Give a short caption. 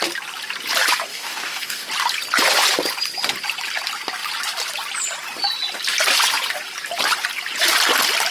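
Shallow stream water splashing and sloshing as stones are lifted and dropped into it by hand, with sharp clicks of stone knocking on stone over a steady trickle.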